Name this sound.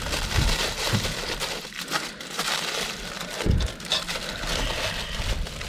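handling noise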